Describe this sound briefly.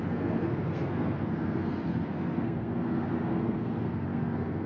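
A car ferry's engines running steadily as it manoeuvres away from the berth: a constant low hum with a rumbling drone, over wind on the microphone.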